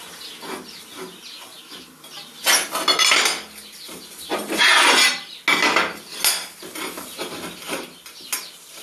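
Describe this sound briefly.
Steel plates being set down, slid and knocked against each other on a steel welding table: irregular metallic clatter and scraping with a few sharp knocks.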